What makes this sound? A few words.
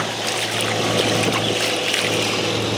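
engine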